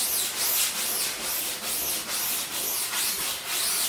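A screen-printing mesh, wet with photo emulsion remover, rubbed lightly back and forth to spread the liquid over it. It makes a rhythmic swishing hiss at about three strokes a second, which stops shortly before the end.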